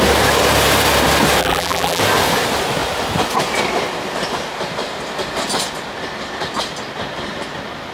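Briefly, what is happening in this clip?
Diesel express train running past below and pulling away.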